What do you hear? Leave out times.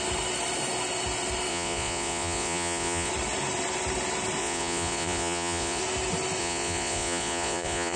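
Electric hand mixer running steadily, its beaters whisking cake batter in a glass bowl.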